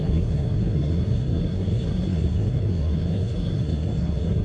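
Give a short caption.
Passenger train running at speed, heard from inside the carriage: a steady rumble of wheels on rails with a faint high whine.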